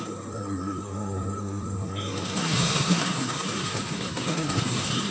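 Industrial sewing machine. Its motor hums steadily while the needle is stopped, then it stitches again from about two and a half seconds in until just before the end.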